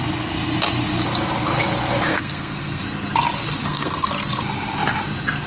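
Brewed coffee being poured from a glass carafe into a stainless steel cup, a liquid fill over a steady low hum.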